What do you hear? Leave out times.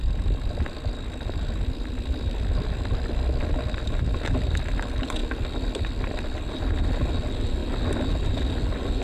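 Wind buffeting the microphone while a mountain bike is ridden along a dirt trail, with scattered clicks and rattles from the bike.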